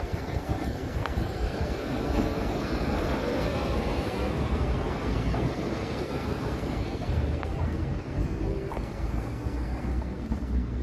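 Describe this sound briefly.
Street ambience heard by a walking handheld microphone: low wind rumble on the microphone throughout.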